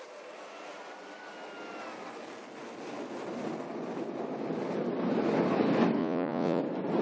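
Fighter jets passing overhead: a steady rushing jet-engine roar that builds louder from about two and a half seconds in.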